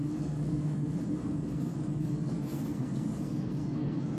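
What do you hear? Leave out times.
Steady low drone and rumble of a moving vehicle, heard from inside its cabin.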